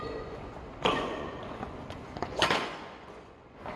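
Badminton rackets striking a shuttlecock during a rally: two sharp hits about a second and a half apart, with a few lighter taps, ringing briefly in a large hall.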